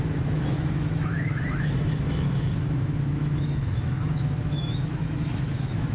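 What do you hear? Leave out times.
Steady low drone of street traffic, motorcycle and motorcycle-rickshaw engines running close by in a crowded street.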